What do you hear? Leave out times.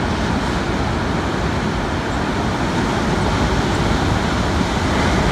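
Ocean surf washing onto a rocky shore.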